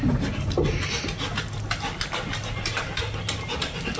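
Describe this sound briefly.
Pit bull panting, with a quick, irregular run of short sharp clicks.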